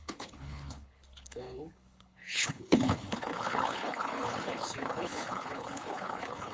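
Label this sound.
spinning top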